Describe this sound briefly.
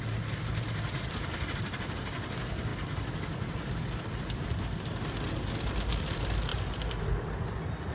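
Automatic car wash spraying water onto a car's windows and body, heard from inside the car as a hissing wash over a steady low hum.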